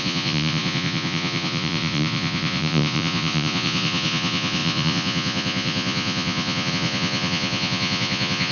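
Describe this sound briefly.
Single-cylinder four-stroke Briggs & Stratton engine on a 1968 Taco 99 mini bike, idling steadily with a rapid, even firing beat.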